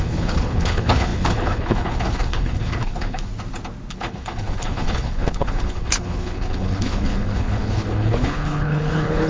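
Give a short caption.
Subaru Sambar kei truck's engine and road noise heard from inside the cab while driving.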